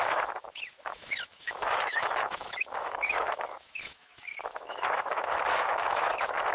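Gusty wind blowing across the microphone in swells, with a kite flapping in it. Over this, a high squeak rises and falls over and over, about twice a second.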